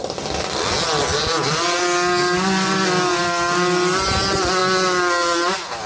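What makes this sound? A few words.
chainsaw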